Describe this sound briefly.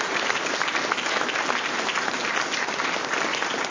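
Audience applauding.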